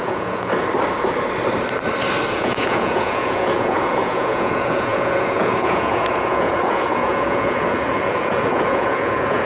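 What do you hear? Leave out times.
GWR Hitachi Intercity Express Train passing close by on a curve: a rapid, irregular clicking of wheels over the track, with a faint steady wheel squeal running under it.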